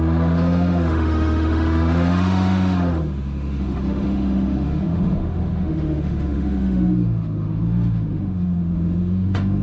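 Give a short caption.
Nissan Xterra race truck's engine heard from inside its open, caged cab, its pitch climbing and dropping over and over as the truck accelerates and eases off.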